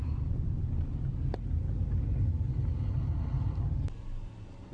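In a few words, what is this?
car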